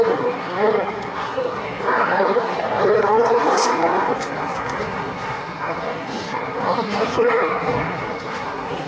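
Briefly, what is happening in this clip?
Dogs barking and yelping again and again, over people talking.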